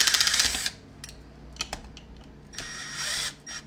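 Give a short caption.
Cordless drill-driver running in three short bursts on the screws of a metal sander housing.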